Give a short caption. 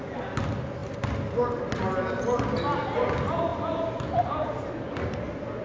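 Basketball game in a gym: the ball bouncing on the hardwood court with repeated sharp knocks, over a steady bed of crowd and player voices echoing in the large hall. A thin steady hum runs beneath.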